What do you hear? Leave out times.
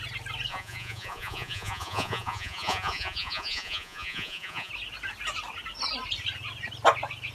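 A flock of ducklings peeping continuously in many overlapping short high calls while they feed.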